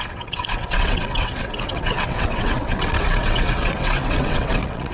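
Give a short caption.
Wind noise on the microphone and tyre rumble from a road bike coasting downhill on rough, cracked asphalt, with frequent small knocks and rattles from bumps in the road.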